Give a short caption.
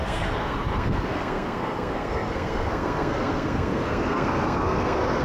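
Atlantic waves breaking and washing over rocky volcanic shoreline, heard as a steady rush of surf.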